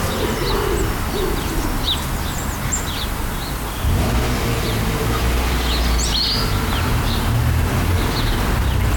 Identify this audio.
Soundscapes > Nature
A recording next to a canal. Wombourne, South Staffordshire. Day time.